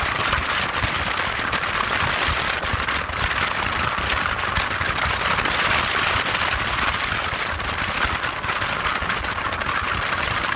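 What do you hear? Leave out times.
Motorcycle riding at a steady road speed: a constant rush of wind noise over the engine and tyre rumble.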